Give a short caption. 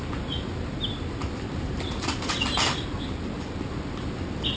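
Barred Rock and Ameraucana baby chicks peeping faintly, short high cheeps scattered through.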